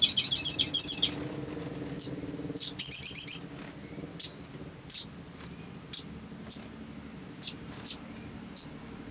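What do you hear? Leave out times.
Male olive-backed sunbird singing.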